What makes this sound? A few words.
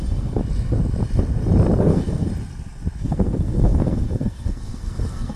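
wind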